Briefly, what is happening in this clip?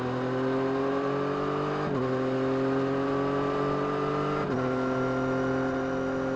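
2021 Yamaha MT-09's 890 cc inline-three on its stock exhaust, under way.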